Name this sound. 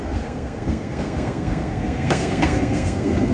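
train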